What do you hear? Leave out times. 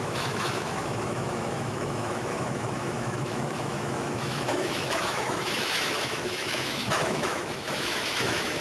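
Diesel engine and hydraulics of a Liebherr 904 wheeled material handler running steadily as its orange-peel scrap grapple swings a load of scrap metal.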